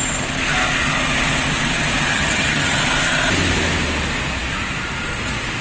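Motor vehicle engine running on a nearby road, a steady low hum that grows loudest about three seconds in and then eases.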